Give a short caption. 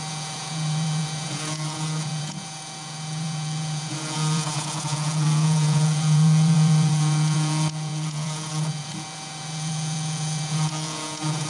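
CNC2418 desktop router milling a copper-clad PCB with a V-shaped engraving bit: the spindle motor runs with a steady low hum and high whine.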